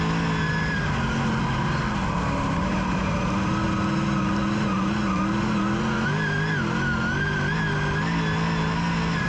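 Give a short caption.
Race car engine heard from inside the cockpit, running hard and loud.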